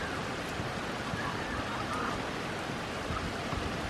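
Steady rain falling on wet pavement, puddles and grass: an even, unbroken hiss, with a few faint short chirps heard through it.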